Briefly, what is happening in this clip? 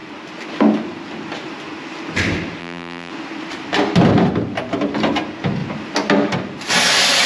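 Plasma cutter cutting out a rusted steel car floor pan.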